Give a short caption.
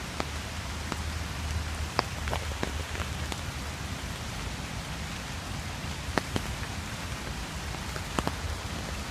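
Steady rain falling on a river and the leaves around it, with scattered sharper drops ticking close by on the umbrella overhead.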